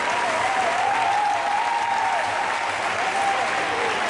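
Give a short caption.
Audience applauding steadily as teams parade in.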